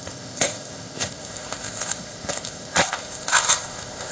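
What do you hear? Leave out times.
A bamboo cooking tube being chopped and split open: a series of sharp, irregular chops and cracks of wood.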